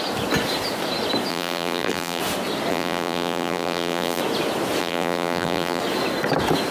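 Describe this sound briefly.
Honeybees buzzing steadily around their hives, with a few sharp knocks.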